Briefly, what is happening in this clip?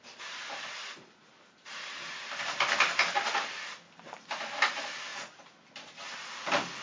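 High-pressure water spray hissing against washing-machine parts being cleaned, starting and stopping a few times.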